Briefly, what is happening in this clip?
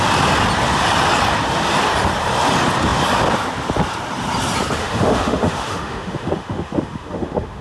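Freight train of open goods wagons passing close by on the near track.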